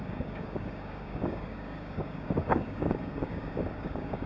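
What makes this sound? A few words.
wind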